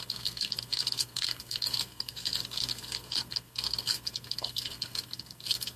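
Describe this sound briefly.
Rustling and crinkling of small plastic toy packaging being handled and opened by hand, with many irregular small clicks and scratches.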